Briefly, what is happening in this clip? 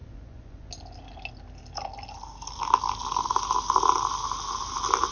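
Ice cubes clinking into a glass drink jar holding mint.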